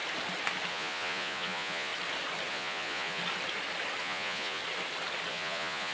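Steady rush of water flowing over rocks in a stream, with a single sharp click about half a second in.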